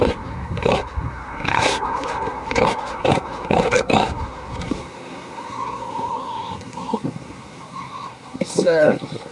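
Pigs grunting, a string of short abrupt grunts about every half second, followed by quieter, thinner drawn-out calls in the second half.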